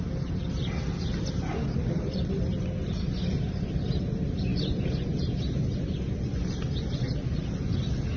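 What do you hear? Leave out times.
Birds chirping in short, scattered calls over a steady low background rumble.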